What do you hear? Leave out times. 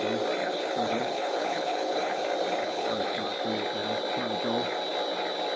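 Zanussi Auto toy washing machine running a spin.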